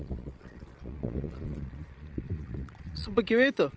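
Gusty low rumble of wind buffeting the microphone for about three seconds, then a brief spoken phrase near the end.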